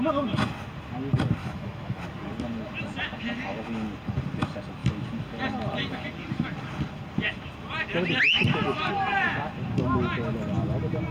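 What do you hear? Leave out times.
Players' distant shouts and calls across an outdoor football pitch during a practice game.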